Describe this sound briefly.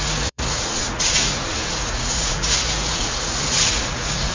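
Freshly roasted coffee beans stirred with a spatula in a stainless steel mesh strainer, a dry rustling swish with each stroke, being cooled in front of an electric fan to stop the roast. The fan's steady low hum runs underneath.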